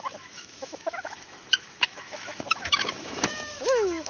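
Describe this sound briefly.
A backyard flock of chickens and other poultry clucking.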